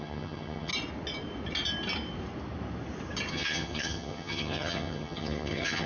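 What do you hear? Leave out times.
Metal parts of a trimmer rack clinking and rattling as they are handled, in scattered sharp clicks with a short ring.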